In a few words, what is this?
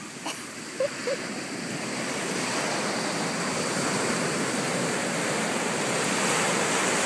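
ocean surf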